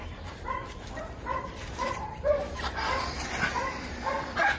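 Excited pit bull whining and yipping in short high cries about twice a second, then one loud bark near the end.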